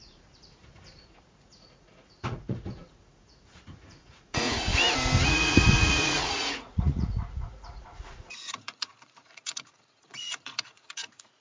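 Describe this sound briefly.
Cordless drill driving screws into formwork boards.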